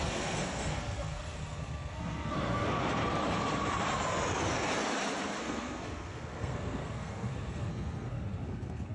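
Navy Blue Angels F/A-18 Super Hornet jets passing low in formation: a loud jet roar that swells to a peak about two and a half to four and a half seconds in, with a whine falling in pitch as they go by, then eases off.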